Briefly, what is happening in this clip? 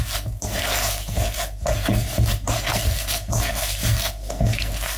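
Hands kneading and squeezing raw ground beef mixed with soaked bread and egg in a stainless steel bowl.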